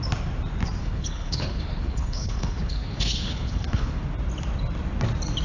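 A basketball bouncing on an outdoor hard court amid players' footsteps, with scattered sharp knocks and short high squeaks over a steady low background rumble.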